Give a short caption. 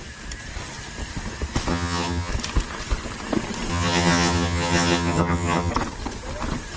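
Mountain bike ridden down rocky singletrack: tyres rolling and clattering over rock and roots, and the bike rattling, with a low rumble of wind on the handlebar-mounted microphone.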